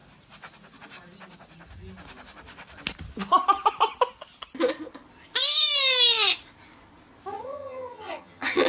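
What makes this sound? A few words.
cat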